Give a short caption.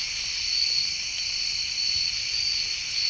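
Steady high-pitched chorus of night insects, crickets and katydids.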